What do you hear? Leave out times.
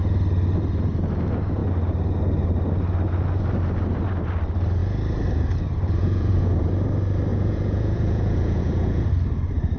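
Motorcycle engine running steadily while riding over grass and a dirt track.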